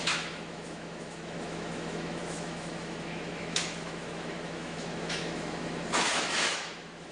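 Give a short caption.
Bobcat compact track loader's diesel engine idling with a steady hum, under repeated metal clanks and knocks.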